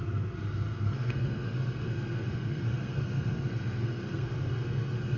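Chinese all-in-one diesel air heater running on diesel: a steady hum from its blower and burner. A thin whine steps up slightly in pitch about a second in.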